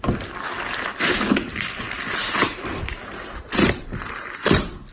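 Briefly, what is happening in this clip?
Hands folding and squeezing glossy slime mixed with foam beads. It gives irregular squelches, with sharp clicks and pops as air pockets burst and beads are pressed.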